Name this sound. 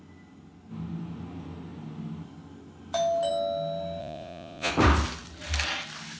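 doorbell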